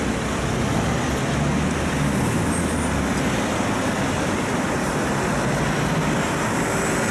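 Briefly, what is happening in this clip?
Steady street traffic heard from inside a tram: cars and vans passing with low engine hums that rise and fall, mixed with the tram's own running noise.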